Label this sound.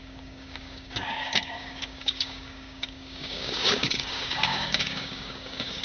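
fishing gear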